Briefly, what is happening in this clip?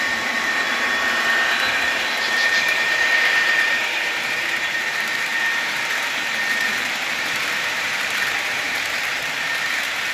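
HO scale model freight train running along the track: a steady rolling hiss with a thin high whine.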